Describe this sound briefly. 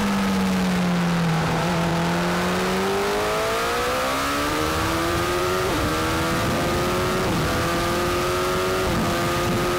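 Honda CBR1000RR SC57 inline-four engine heard on board over heavy wind rush.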